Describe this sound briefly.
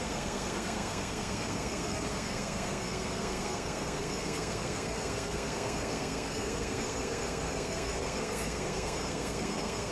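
Steady vehicle engine noise with a constant hiss over it, unchanging throughout, broken only by a couple of faint ticks.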